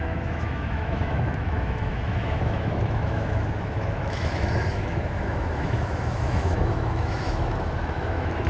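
Wind rumbling on the microphone, a steady low noise, with two short hissing bursts about four and seven seconds in.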